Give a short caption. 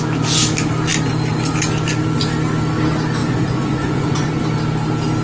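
Black pepper being ground over a pan of soup.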